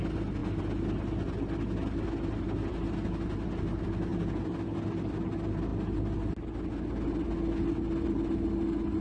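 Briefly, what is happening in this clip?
Diesel engines of a Komatsu excavator and an Isuzu self-loader truck running steadily as the excavator is loaded onto the truck bed, with a few sharp clanks.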